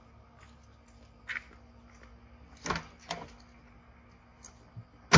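Suzuki Mehran car door: a few light clicks as the driver's door is opened and he gets in, then the door shut with one loud thud near the end.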